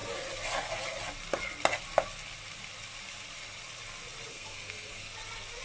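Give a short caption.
Onion and garlic paste frying in hot oil in a metal pan with a steady sizzle.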